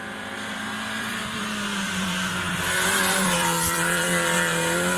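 Race car's engine running at high revs as the car approaches and passes, getting louder to a peak about three seconds in. The pitch drops once about three and a half seconds in.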